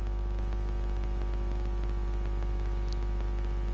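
Steady electrical hum with a faint buzz, unchanging throughout.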